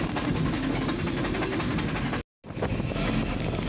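Steady rumble of a moving vehicle with wind and road noise, recorded from the vehicle as it travels; the sound cuts out completely for a moment about two and a half seconds in, then resumes.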